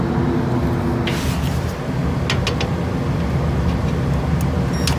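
A few light clicks and taps as the under-tray screws are worked with a cordless driver: a short group about two and a half seconds in and another near the end, over a steady low hum.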